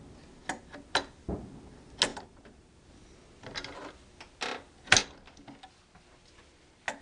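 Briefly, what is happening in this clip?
Irregular metallic clicks and knocks from a barrel nut wrench and torque wrench being worked on an AR-15 barrel nut, coming singly and in short quick clusters with pauses between.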